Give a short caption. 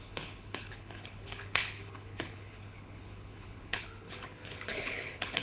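A deck of tarot cards being shuffled by hand: soft irregular clicks and taps of cards against each other.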